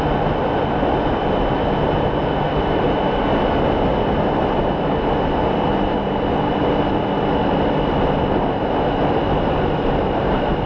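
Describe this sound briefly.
Honda ST1300 motorcycle's V4 engine running steadily at cruising speed under a constant rush of wind and road noise, with a steady high whine running through it.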